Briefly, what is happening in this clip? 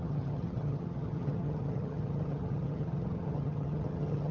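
Yamaha V-Star 1300's V-twin engine running at a steady cruising speed, with an even drone that holds its pitch throughout.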